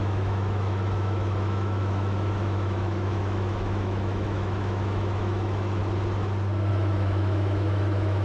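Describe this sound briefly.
TYM 474 tractor's diesel engine running steadily under load as the front loader bucket pushes into a frozen mound of earth and ice.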